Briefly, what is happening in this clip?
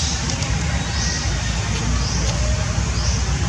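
Outdoor forest ambience.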